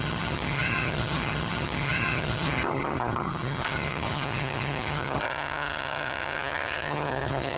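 A few sharp knocks on a wooden door about two and a half seconds in, with one more a second later, over a steady low hum. Near the end comes a sudden, louder stretch of noise lasting over a second, as the door is opened.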